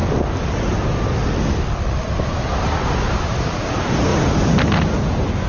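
Wind buffeting the camera microphone: a loud, steady low rumble of rushing air.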